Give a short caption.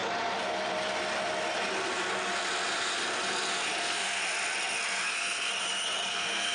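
Harrison M300 metal lathe running with a steady hum while a large twist drill cuts into a spinning brass workpiece.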